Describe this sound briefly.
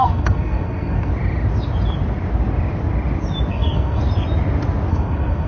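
Tennis ball struck by racquets and bouncing on a hard court during a rally: sharp hits.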